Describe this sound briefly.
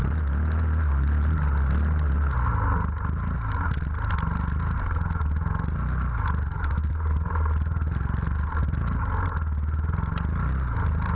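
Off-road motorcycle engine running at low, steady revs, heard from on the bike, with scattered knocks and rattles as it crosses loose rock.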